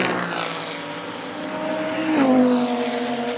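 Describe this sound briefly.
Audi R8 LMS GT2's 5.2-litre V10 racing engine running on track.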